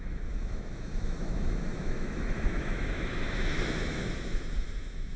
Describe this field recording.
Sound of the waves, Zoom H4n+Rode NT4